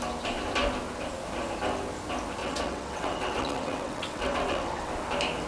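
Rain dripping and falling onto a steel drum: irregular sharp ticks and taps over a steady patter of rain.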